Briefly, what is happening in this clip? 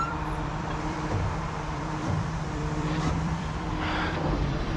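Heavy recovery truck's diesel engine running steadily.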